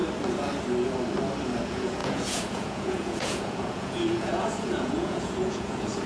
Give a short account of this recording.
barber shop, recorded during EBU sound workshop